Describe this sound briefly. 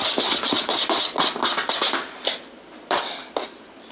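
A spoon scraping and clinking against the inside of a metal cup as ice cream is stirred and mashed.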